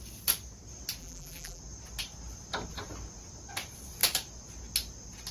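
Irregular sharp clicks and snaps from a lightweight aluminum tripod's telescoping leg sections and flip-lock tabs as they are adjusted, with a steady high-pitched hum underneath.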